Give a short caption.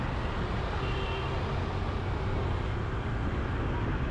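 Steady road and traffic noise from a vehicle moving along a busy city street, with a low rumble throughout and a few brief high beeps.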